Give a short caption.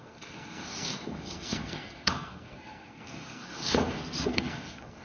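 A Chinese cleaver slicing through stiff, dried-out pork belly on a wooden chopping block: three slow rasping strokes of the blade through the meat, each ending in a sharp knock as it meets the wood, the last knock the loudest.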